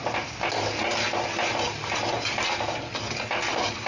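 A steel spoon stirring sugar into milk in a nonstick kadai: a sharp clink of spoon on pan at the start, then quick repeated scraping strokes, about two a second.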